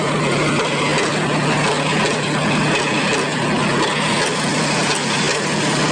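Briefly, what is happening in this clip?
Dynapac combination road roller's engine running steadily with a constant low hum as the roller drives slowly down the loading ramps off a flatbed truck.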